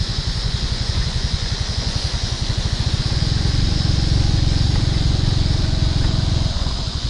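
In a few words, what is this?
engine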